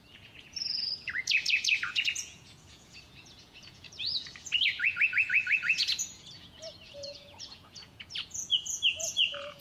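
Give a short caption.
Common nightingale singing.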